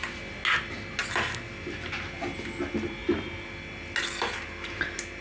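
A steel spoon stirring a thick fruit custard in a stainless steel bowl, clinking and scraping against the metal in a few scattered strokes: a cluster about half a second in and another near the end.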